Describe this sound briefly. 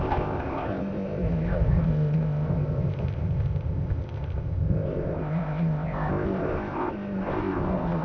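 Škoda 105 R rally car's engine, heard from inside the cabin, revving hard and dropping again and again as the car accelerates, shifts and brakes through a slalom course; the pitch climbs and falls many times.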